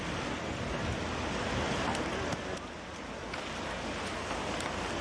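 Steady rushing of small surf breaking and washing up the beach, with wind, and a few light clicks about one and a half to three and a half seconds in.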